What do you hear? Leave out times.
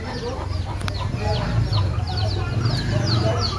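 Chickens clucking, over a dense, continuous run of quick high chirps.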